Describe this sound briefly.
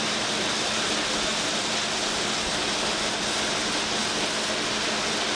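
New Holland 28 silage blower running flat out, driven by a tractor's PTO, as chopped corn silage pours in from a forage wagon and is blown up the pipe into the silo: a loud, steady rushing noise over the tractor engine's low hum.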